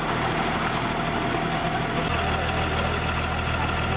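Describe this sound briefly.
Diesel engine of an asphalt cold milling machine running steadily, with a steady whine over a low drone; the sound changes abruptly several times.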